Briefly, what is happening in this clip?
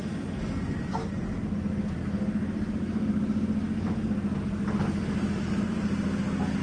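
Volvo EC700 excavator's diesel engine and hydraulics, heard from inside the cab, running steadily under load as it digs and loads soil, with a few faint knocks.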